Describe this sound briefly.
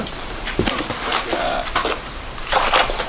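Irregular knocks and scrapes of a clear plastic storage tub being handled.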